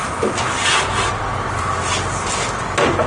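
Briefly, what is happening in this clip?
Light clicks and knocks of hands and tools working in a car's engine bay.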